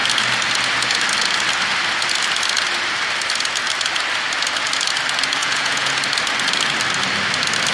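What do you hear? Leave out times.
A long HO-scale model freight train of boxcars rolling past on the track: a steady, dense clatter of many small wheels on the rails, with no let-up.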